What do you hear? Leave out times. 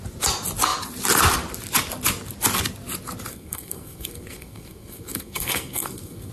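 Close-miked hands handling slime and clay: sticky peeling and crackling as slime is pulled from its container and pieces are laid into a tray.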